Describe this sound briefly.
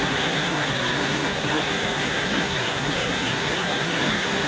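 Steady outdoor background hiss, even and unchanging, with a few faint ticks.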